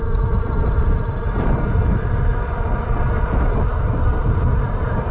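Electric bike under way on throttle: a steady whine from its 750 W rear hub motor under a heavy rumble of wind buffeting the microphone. There is a sharp click near the end.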